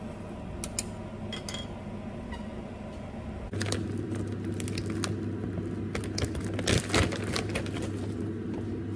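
A plastic bag of frozen dumplings crinkling and rustling as it is handled, starting about three and a half seconds in, over a steady low hum; before that only a few light clicks.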